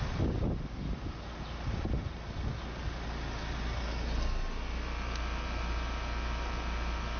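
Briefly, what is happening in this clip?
2023 Lennox Merit two-ton heat pump outdoor unit running in cooling mode.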